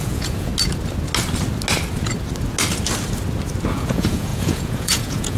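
Dry branches and twigs cracking in a series of sharp, irregular snaps, about seven in the space of a few seconds.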